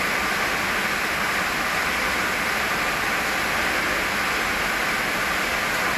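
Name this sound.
background noise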